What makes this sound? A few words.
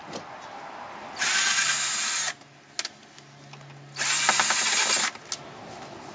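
power drill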